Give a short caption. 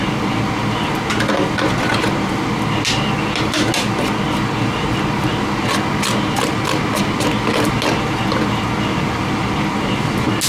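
Metal spatula mixing two-part stock bedding compound, resin and hardener, in an aluminium foil pie tin: irregular clicks, taps and scrapes of the blade against the thin tin.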